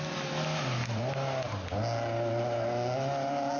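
Rally car engine running hard. Its pitch drops sharply twice, about a second and two seconds in, as the driver lifts off or changes gear, then climbs steadily as the car accelerates away.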